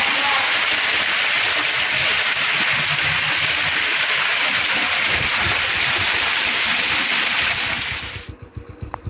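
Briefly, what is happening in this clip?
Heavy rain pouring down in a dense, steady hiss.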